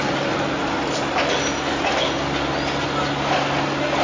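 Diesel locomotive of a passenger train running with a steady low hum, under the chatter of a crowd of people around the train.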